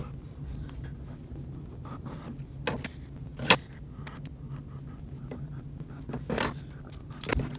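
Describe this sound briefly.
Scissors snipping a strip of clear anti-static adhesive tape, and the tape crackling as it is handled and pressed down: a few soft, scattered clicks and rustles.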